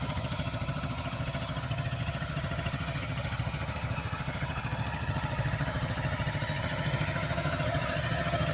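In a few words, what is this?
power tiller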